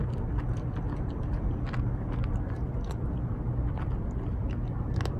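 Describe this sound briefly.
A cat crunching dry kibble from a plastic tub, in irregular crunches and clicks over a steady low hum.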